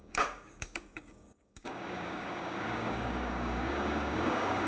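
A few sharp knocks as the blender lid is handled and pressed on, then, after a brief cut, a Vitamix blender motor running at speed, puréeing a thick mash of fermented cayenne peppers, pineapple and brine into hot sauce; a dense steady whirring that builds slightly.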